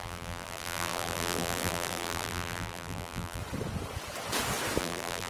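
Small waves washing onto a beach, with wind blowing on the microphone.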